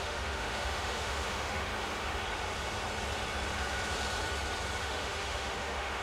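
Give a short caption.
Claas Lexion 8700 combine harvester running steadily under load while cutting rice: a constant low rumble with a faint high whine above it.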